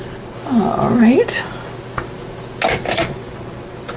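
A short wordless murmur from a woman's voice about a second in, then two sharp plastic clicks about half a second apart near the end, from a hand-held tape-runner adhesive dispenser being handled.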